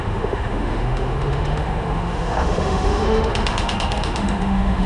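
A bird's wings flapping as it takes off: a quick run of about ten sharp claps between three and four seconds in, over a steady low hum.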